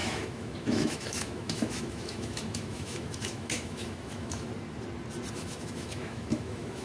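Serrated knife slicing ripe tomatoes held in the hand over a metal bowl: quiet cutting noises with scattered soft clicks, the sharpest about half a second in and near three and a half seconds in.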